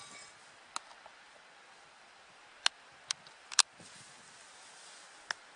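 A metal spoon clinking against a small cup about six times, sharp separate clinks at irregular intervals, as coffee and milk powder are spooned in and mixed.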